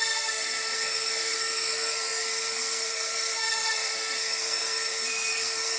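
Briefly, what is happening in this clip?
The small high-speed spindle of a homemade CNC mill whines steadily as it drills through-holes in a copper-clad circuit board. Its pitch holds constant.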